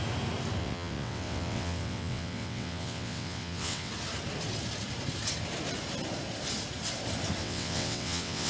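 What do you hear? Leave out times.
Freight train hauled by a pair of E.652 electric locomotives running past.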